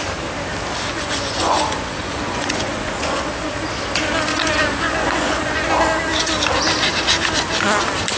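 A fly buzzing, its pitch wavering, with scattered sharp clicks of a knife cutting grilled chicken on a wooden stick.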